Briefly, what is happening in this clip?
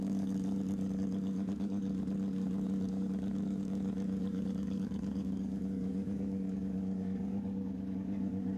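Porsche 997 GT3 rally car's flat-six engine idling steadily, with a brief louder moment late on.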